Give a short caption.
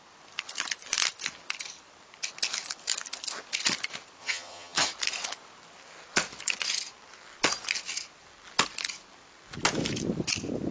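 Heavy Lowa hiking boots stomping and grinding model toy cars on concrete: bursts of crunching and cracking as the metal bodies and plastic parts break.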